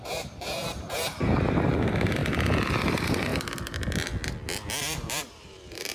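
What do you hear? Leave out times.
KTM 50's small single-cylinder two-stroke engine revving up as the mini dirt bike rides toward and past close by.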